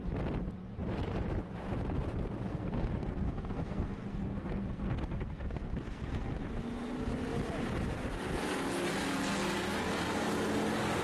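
Engines of a pack of pickup race trucks running together on a speedway, with wind noise on the microphone. The engine notes stand out more clearly in the second half.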